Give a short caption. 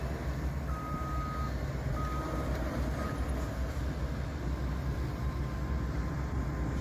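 Cat 247B compact track loader's diesel engine running steadily as the machine drives and turns on its rubber tracks.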